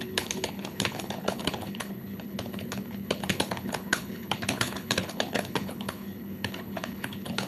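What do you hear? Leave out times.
Continuous fast typing on a computer keyboard.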